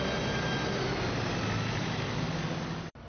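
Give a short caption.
Karosa B961 articulated city bus's diesel engine pulling away and accelerating, growing louder as the bus passes. After a cut, the engine is still running.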